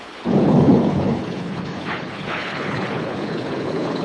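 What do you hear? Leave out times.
A hand-turned stone quern grinding grain.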